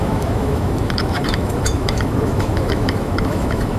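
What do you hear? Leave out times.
Small metallic clicks and ticks of an Allen key turning and being re-seated in small hex screws, fastening a sensor unit onto a satellite antenna mount.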